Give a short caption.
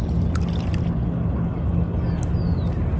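A steady low engine hum.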